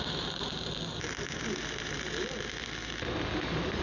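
MIG welding arc on heavy steel plate, crackling and sizzling with many rapid small pops.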